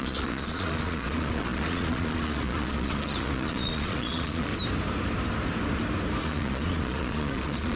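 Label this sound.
bird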